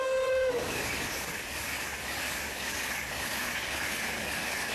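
An East Coast express passenger train sounds one short horn blast, about half a second long, then runs through the station at speed close by. A loud, steady rush of wheels on rail and moving air follows the horn.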